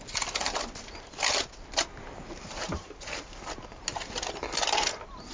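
A hand brushing loose compost off the tops of plastic root-trainer cells: faint, scattered rustling sweeps, the louder ones about a second in and again near the end.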